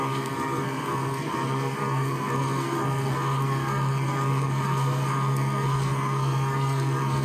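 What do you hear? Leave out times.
Electric stand mixer motor running steadily, beating a banana, egg and butter cake batter, with a constant hum.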